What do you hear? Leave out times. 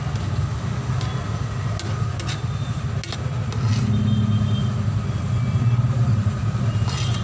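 Road traffic.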